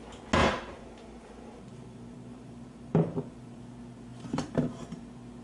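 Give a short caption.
Kitchen handling sounds.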